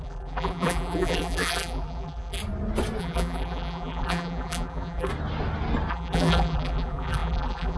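Irregular knocks and rattles of a metal shelving unit and the pots and boxes on it being handled and shifted, with the loudest knock about six and a half seconds in.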